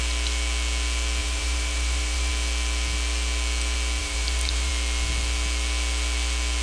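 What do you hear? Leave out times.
Steady low electrical hum with faint hiss.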